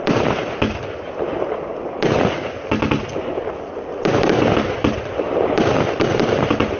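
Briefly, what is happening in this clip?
B165 Atlas multi-shot firework cake firing.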